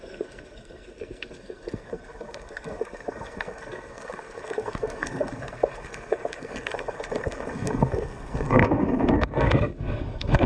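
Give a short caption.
Muffled underwater noise picked up through an action camera's housing during a freedive, with several heavier rushes of water moving against the camera.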